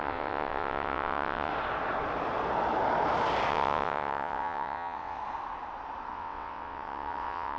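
Jet engines of a twin-engine widebody freighter rolling along the runway, with a steady whine. The noise swells to its loudest about three to four seconds in as the aircraft passes, then eases.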